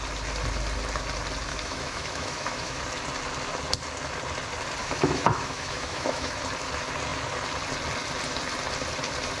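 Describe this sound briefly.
Chicken hearts and diced vegetables sizzling steadily in a frying pan while being stirred, with a few sharp clicks and knocks scattered through.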